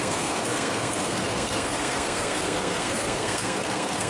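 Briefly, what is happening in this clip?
Large metal pot of moong dal at a boil, bubbling and hissing steadily, while washed rice is poured in from a metal bowl, with scattered light ticks over the steady noise.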